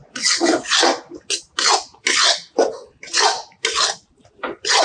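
Metal spatula scraping and stirring thick gram-flour and maida paste in a metal kadai, in rhythmic strokes about two a second: the flour being roasted in ghee toward brown for halwa. A dull thump near the end.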